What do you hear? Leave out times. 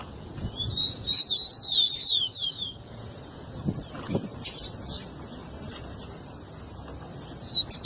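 Rufous-collared sparrow (tico-tico) singing in repeated bouts of quick, downward-sliding high whistles, about six bouts with short pauses between, over a faint steady high tone.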